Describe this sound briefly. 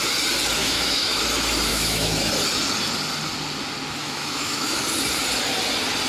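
Cars passing one after another on a rain-soaked road, their tyres hissing through the water.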